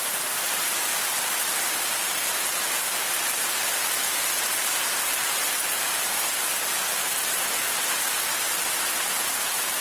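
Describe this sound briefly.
Heavy rain pouring steadily onto garden trees and plants, a dense, even hiss that neither swells nor fades.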